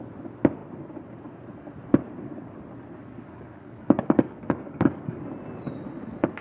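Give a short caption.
Distant fireworks going off: sharp bangs at irregular intervals.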